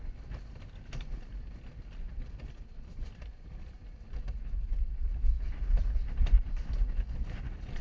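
Bobsled coaster car rumbling down its rail track, with scattered clicks and rattles. The rumble gets louder about halfway through.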